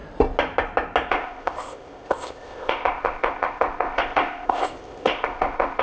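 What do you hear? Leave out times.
Chef's knife finely chopping hard-boiled egg whites on a plastic cutting board.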